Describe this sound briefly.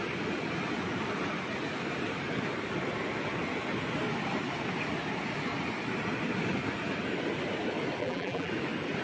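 Floodwater pouring through a breach in an earthen embankment: a steady, loud rushing of churning water.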